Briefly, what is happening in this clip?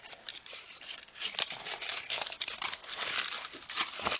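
Paper and cardstock pages of a handmade scrapbook album rustling and crinkling as they are handled and turned: a run of quick, irregular crackles.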